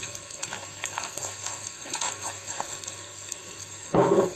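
Diced onion and garlic sizzling gently in oil in a pot over low heat, with scattered small crackles. A single knock about four seconds in.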